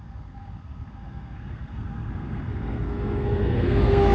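An engine drawing nearer, its steady hum and low rumble growing louder throughout.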